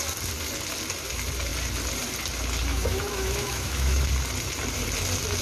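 Tofu slices topped with meat paste frying in oil in a nonstick pan, giving a steady, even sizzle.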